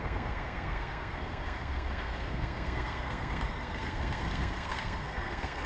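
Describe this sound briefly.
City street traffic heard from a bicycle-mounted camera while riding: a steady low rumble under a continuous hiss of passing cars and scooters.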